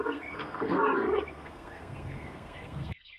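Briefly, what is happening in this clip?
Bull bison bellowing.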